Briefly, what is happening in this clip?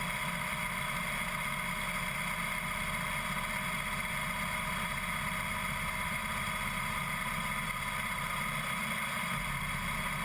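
Harley-Davidson Heritage Softail V-twin engine running steadily at a cruise, mixed with wind and road noise on the bike-mounted camera.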